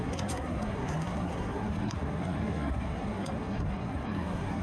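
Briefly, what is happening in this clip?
A steady low mechanical hum from running shop equipment, with a few faint clicks of hands working a vinyl seat cover over a metal seat frame.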